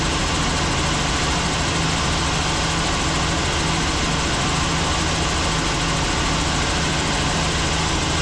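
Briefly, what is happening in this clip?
Helicopter's turbine and rotor noise, a loud steady drone with a low hum that does not change.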